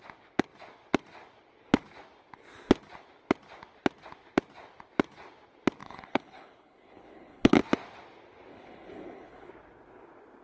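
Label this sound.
firework cake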